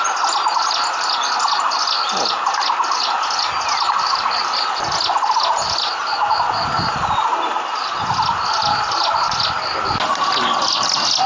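Small songbirds calling: a long run of quick, high chirps repeated many times, with lower trilled phrases coming in about once a second.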